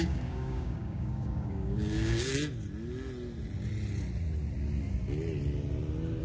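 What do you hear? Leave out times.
Off-road vehicle engine revving up and down several times.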